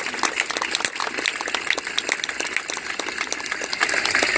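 Audience applauding, with single claps from people close by standing out over the applause of the wider crowd; the clapping thins out after about three seconds.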